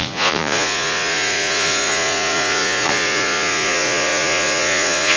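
Electric pet grooming clipper starting up with a brief surge just after the start, then running steadily with a buzzing hum as it is worked through the schnauzer's tangled, matted coat.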